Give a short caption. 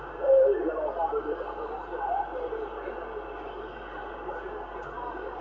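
Yaesu FT-450 transceiver receiving on the 27 MHz CB band: a steady hiss of band noise with faint, garbled distant voices.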